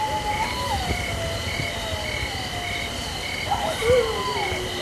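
A group of coyotes howling: long, wavering howls that slide downward, with a fresh howl rising about four seconds in. Behind them runs a steady chorus of night trills with a regular chirp about twice a second, and there is one sharp click near the end.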